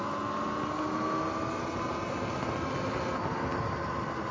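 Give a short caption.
Electric dirt bike's motor and drivetrain whining while riding, the whine slowly rising and falling in pitch with speed, over a steady rush of wind and tyre noise.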